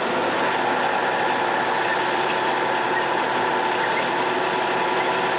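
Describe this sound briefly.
MAZ snowplough truck's diesel engine running steadily, heard from inside the cab as a constant drone with a steady mid-pitched hum.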